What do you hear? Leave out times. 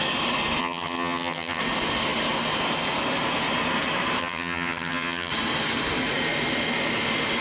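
Dyna King R7 robot vacuum running, its suction motor giving a steady whirring whoosh.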